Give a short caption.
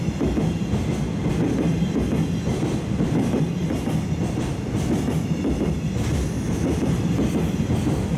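Freight train's container wagons rolling past as the train pulls into the station, wheels clattering over the rail joints in a quick rhythm, with high squealing from wheels and brakes over a steady rumble.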